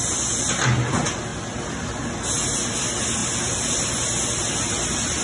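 Coolant spraying steadily inside the enclosure of a Haas VF-2SS CNC vertical mill, an even hiss like running water, with one brief low thump about half a second in.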